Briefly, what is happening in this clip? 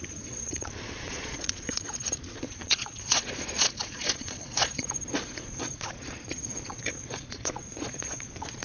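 Close-up chewing of raw beef koi khom with fresh herbs.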